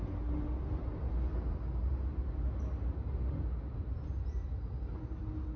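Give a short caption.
Hong Kong MTR M-train metro car running through a tunnel, heard from inside the car: a loud, heavy rumble of wheels on rail and running gear.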